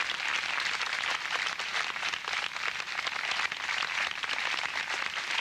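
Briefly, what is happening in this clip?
A large crowd applauding: a long, steady round of clapping from many hands.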